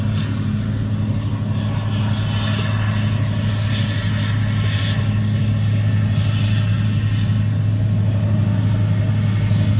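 Vehicle engine running with a steady low hum, heard from inside the ute's cabin, with a faint soft hiss over it.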